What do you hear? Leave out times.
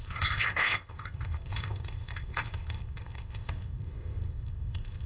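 Small machine screws clinking and a hand screwdriver clicking as the screws are driven to fasten a metal spacer onto a sewing machine's end casting: quiet, scattered light clicks and clinks.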